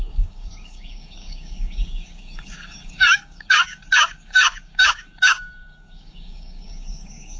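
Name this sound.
turkey call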